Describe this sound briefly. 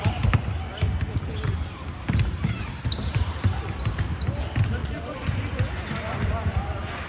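Basketballs bouncing on a hardwood gym floor at an irregular pace, mixed with players' running footsteps and calls, all echoing in a large hall.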